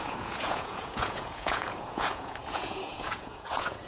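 A handful of quiet footsteps on dry grass and bare dirt.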